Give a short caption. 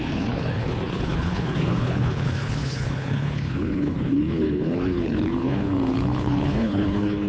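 Dirt bike engine heard from on the bike, revving up and down repeatedly as the throttle is opened and closed while riding a motocross track, with wind noise over the microphone.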